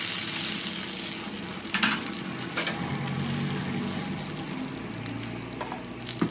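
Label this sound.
frying eggs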